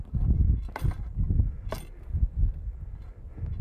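Ice chisel striking down into a thinly refrozen fishing hole, three sharp crunching blows about a second apart, breaking the thin ice into slush and water, over a low rumble.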